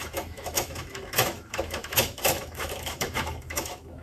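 Irregular plastic clicks and taps from gloved hands working at parts inside the open rear of an HP LaserJet M607 printer, over a faint low steady hum.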